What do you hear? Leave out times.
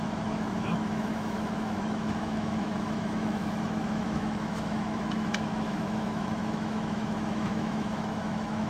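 A car engine running steadily.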